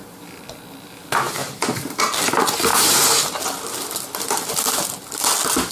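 Plastic cling wrap crinkling as it is stretched over a glass bowl and pressed around the rim, in a run of crackly bursts starting about a second in, loudest near the middle and again near the end.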